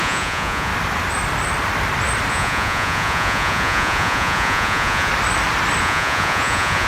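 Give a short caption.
Steady rushing outdoor background noise.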